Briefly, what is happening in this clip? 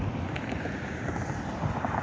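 Cars driving past on a multi-lane road: tyre and engine noise swelling and fading as each one goes by.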